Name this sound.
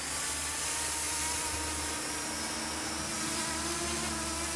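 tricopter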